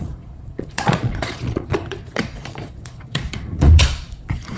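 Irregular clicks and crackles of a clear plastic bottle being handled, with a heavier thump about four seconds in.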